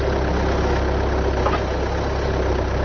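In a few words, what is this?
skid steer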